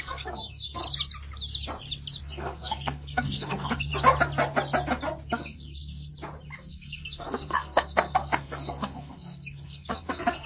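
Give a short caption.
Chicks peeping constantly in rapid high cheeps, with hens clucking among them.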